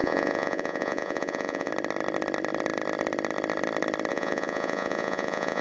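Modified K&B .61 two-stroke glow-fuel model airplane engine running steadily on its first run after an overhaul, after an electric starter spun it over.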